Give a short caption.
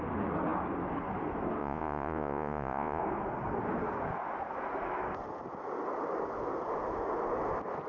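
Military jet aircraft flying a display overhead, their engines making a loud, steady rumbling noise.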